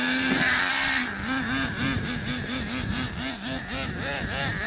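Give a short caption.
Traxxas Revo 3.3's small nitro engine running.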